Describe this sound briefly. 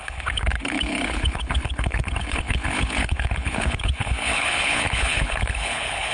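Dirt bike being ridden hard around a motocross track, its engine rising and falling under a constant rush of wind buffeting and jolts from the bumps on a bike-mounted camera's microphone.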